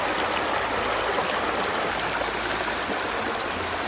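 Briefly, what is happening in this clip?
Shallow river water rushing over rocks and through a low stone weir.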